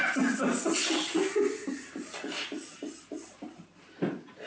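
A man laughing hard: a quick run of short bursts, about four a second, that starts suddenly and fades out over a few seconds.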